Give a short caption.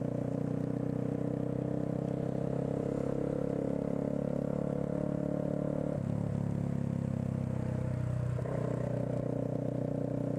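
Motorcycle engine running steadily while riding through traffic, its note changing with throttle a few times.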